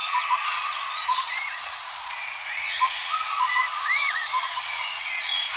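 A chorus of small birds chirping and whistling: many short calls that rise and fall, overlapping over a steady hiss.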